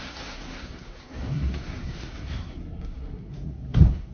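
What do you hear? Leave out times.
Plastic wrap and cardboard rustling as a young fruit tree is worked out of its shipping box.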